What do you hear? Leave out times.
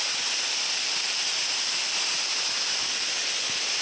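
Steady rush of white water from a rocky mountain creek cascading over stones, an even hiss with no breaks.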